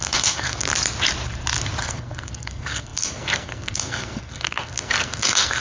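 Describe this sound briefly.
Brown clear slime being squished, stretched and folded by hand, making irregular crackling and popping clicks that come in denser spells.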